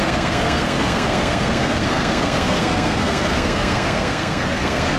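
Steady rushing roar of Niagara's Horseshoe Falls, the water plunging over the brink in a constant, even wash of sound.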